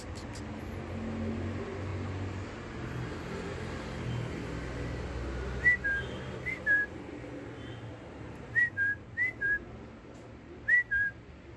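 Human whistling of short two-note calls, each a quick high note dropping to a lower one, in three quick groups starting about halfway through. A steady low rumble runs underneath.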